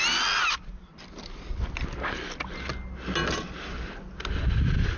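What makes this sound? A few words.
cordless drill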